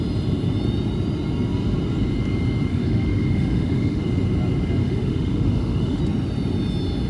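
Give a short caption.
Airliner cabin noise on final approach: a steady low roar of the engines and airflow, with thin high engine whines above it that drift slightly in pitch.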